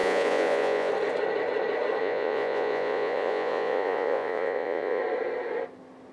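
Lionel F3 ABA diesel model train running on O-gauge track, a steady rolling rumble and motor hum. It is loudest as the train passes close, eases off as it moves away, and cuts off suddenly about five and a half seconds in.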